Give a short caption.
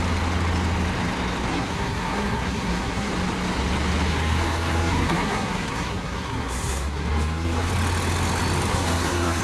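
Heavy construction machine's diesel engine running hard and steadily, its pitch stepping up and down several times as the engine speed changes, over a broad rumble.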